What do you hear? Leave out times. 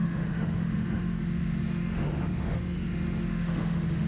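Ski-Doo snowmobile engine running under way, with scattered short knocks.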